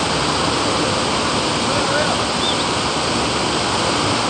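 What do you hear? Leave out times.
Steady rushing of the pumped sheet of water flowing up the padded slope of a wave-simulator ride, loud and unbroken.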